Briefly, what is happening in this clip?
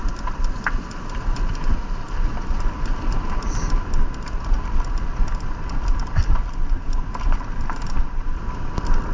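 Electric bike riding over a dirt and gravel path: the bike rattles and the tyres crunch with many small clicks, over a heavy low rumble of wind on the microphone and a steady high whine from the electric motor.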